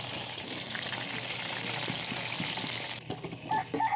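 Fish frying in hot oil, a steady sizzle that stops about three seconds in. Near the end a rooster starts a loud, held crow.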